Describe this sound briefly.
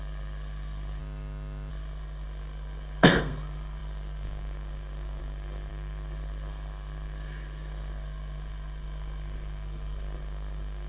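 Steady electrical mains hum.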